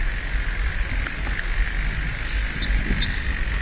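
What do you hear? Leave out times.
Wind buffeting a helmet-mounted camera's microphone, with low rumble as a recumbent trike rolls along a paved path.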